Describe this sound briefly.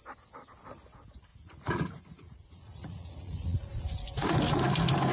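A dog sniffing at the ground.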